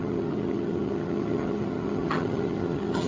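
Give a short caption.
Cutlery clinking against a plate as food is served.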